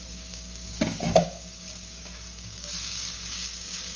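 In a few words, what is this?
spoon and frying pan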